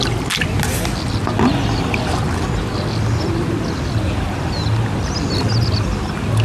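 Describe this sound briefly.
Shallow river water splashing and sloshing as hands rinse fish on a steel plate and work at bottle traps. It comes in bursts.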